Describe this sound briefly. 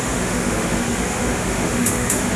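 Steady hum and air rush of a powder coating booth running while a hand-held electrostatic powder gun sprays, with a handful of faint sharp clicks.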